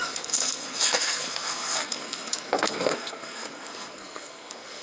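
Light rustling and scattered clicks of a baitcasting rod and reel being handled through a cast from a small boat. A short sharp knock about three seconds in is the loudest sound, and a brief high chirp comes at the very start.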